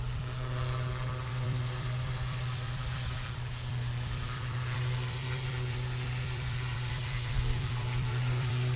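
FW200 RC helicopter in flight, its direct-drive electric motor and rotor making a steady low hum with a faint higher whine, over a steady hiss of wind.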